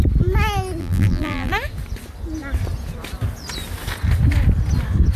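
A few short, high-pitched voice sounds that slide up and down in pitch, one rising sharply about one and a half seconds in, over a low rumbling noise on the microphone.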